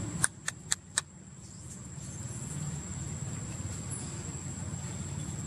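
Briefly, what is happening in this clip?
Outdoor ambience.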